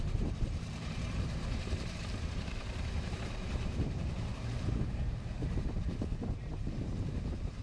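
Nitro Funny Car engines running near the starting line, a steady low rumble, with wind buffeting the microphone.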